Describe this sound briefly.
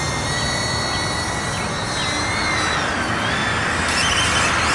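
Small ducted quadcopter (iFlight CineBee 75 HD cinewhoop) in flight, its tiny brushless motors and Gemfan props whining, the pitch rising and falling with throttle.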